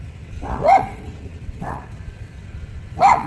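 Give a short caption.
A dog barking.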